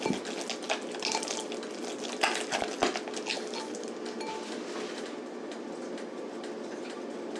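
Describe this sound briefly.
Fork and spatula clinking and scraping against a glass mixing bowl while an egg and flour are mixed into mashed sweet potato.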